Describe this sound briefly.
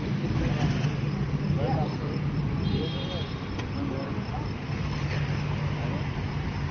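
Road traffic at a busy street checkpoint: a steady rumble of motorbike and auto-rickshaw engines with people talking and a few short horn toots.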